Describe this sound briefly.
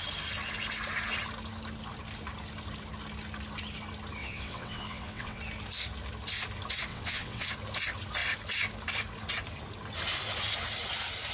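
Aerosol carburetor cleaner hissing from the can's nozzle to clean varnish left by old fuel out of a carburetor float bowl.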